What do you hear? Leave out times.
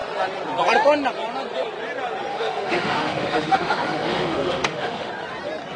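Spectators in the stands chattering, many voices overlapping at once.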